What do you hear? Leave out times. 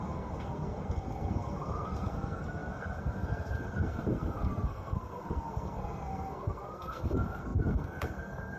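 Emergency vehicle siren wailing: each cycle rises quickly.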